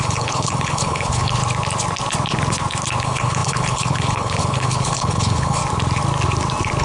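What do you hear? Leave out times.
Cats licking a wet puree treat from a squeeze tube.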